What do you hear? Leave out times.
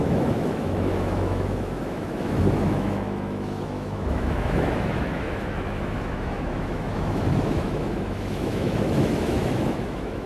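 Rough sea.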